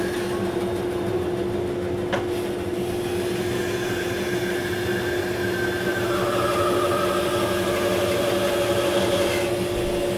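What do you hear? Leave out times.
Small bandsaw cutting a circle out of a thick wooden bowl blank, with the saw's steady motor hum and the dust collector's rushing air underneath.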